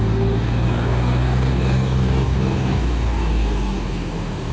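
John Deere 5210 tractor's diesel engine running under load as it pushes through deep floodwater, with the rush and splash of the bow wave thrown off its front wheels. The engine note drops about three seconds in, and the sound eases off near the end.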